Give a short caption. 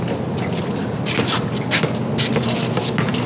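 A basketball bouncing on a hard surface: about five separate, irregularly spaced bounces.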